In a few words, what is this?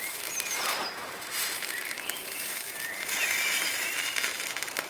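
burning mixture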